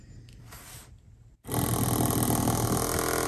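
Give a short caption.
Electromagnetic trembler mechanism of a 150-year-old fire alarm bell buzzing steadily on battery power, its armature vibrating against the coil.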